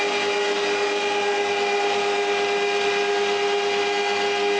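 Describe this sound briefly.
Kupfermühle 70 four-sided planer running with no wood being fed: a steady machine hum and whine from its motors and cutter spindles, over a regular low pulsing.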